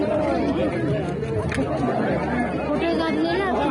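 Chatter of several people talking at once, with no other clear sound.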